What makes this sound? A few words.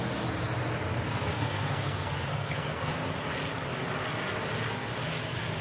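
race car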